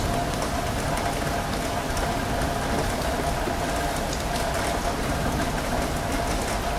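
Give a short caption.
Steady rain falling, with a faint steady hum underneath.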